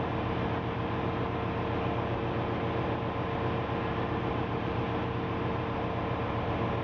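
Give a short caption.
Ship's engine-room machinery running: a steady, loud drone with several constant humming tones that do not change.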